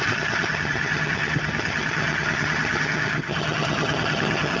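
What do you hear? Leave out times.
Small fishing boat's engine running steadily, a fast even pulse with no change in speed.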